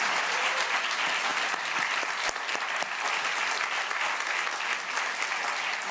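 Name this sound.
applause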